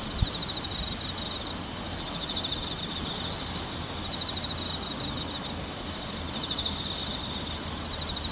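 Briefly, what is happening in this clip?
Autumn insects singing at night: one continuous, high-pitched trill holds steady throughout.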